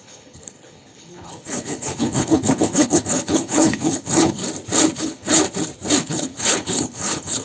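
Bamboo rolling mat rolled rapidly back and forth under flat hands, its slats rubbing and rattling over wet fibres on a towel in a fast, even rhythm of several strokes a second, starting about one and a half seconds in. This is the rolling stage of wet felting fibres into dreadlocks.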